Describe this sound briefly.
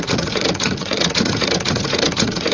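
Unrestored Singer 29K-71 patcher sewing machine stitching steadily.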